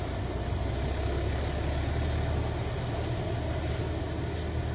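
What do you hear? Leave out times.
Floodwater rushing across a road, a steady, loud rushing noise.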